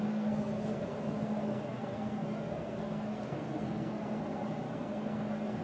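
Steady low mechanical hum of a running jewelry laser welding machine, its water pump and cooling running.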